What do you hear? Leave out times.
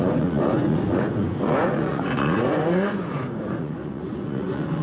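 A pack of banger racing cars' engines running and revving together on a rolling lap. Many engine notes rise and fall over one another.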